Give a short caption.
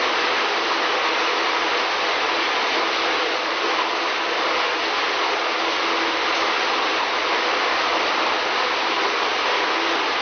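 Steady, loud machinery drone with an even rushing noise.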